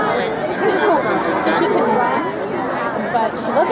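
Overlapping chatter of several people talking at once, a spectator crowd's conversation with no single clear voice.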